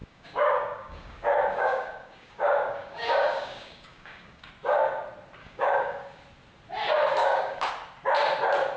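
A dog barking about a dozen times in an irregular series, often in pairs, beginning about half a second in.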